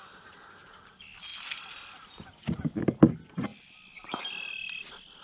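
Handling noise while a white bass is unhooked from a jerkbait with pliers: a brief rustle about one and a half seconds in, then a burst of loud low knocks and thuds around the middle. Faint high-pitched animal calls sound near the end.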